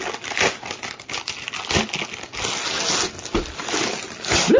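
Paper wrapping around a rolled diamond-painting canvas rustling and crinkling as the roll is handled, with scattered crackles and a longer rustle about two and a half seconds in. A brief louder sound comes near the end.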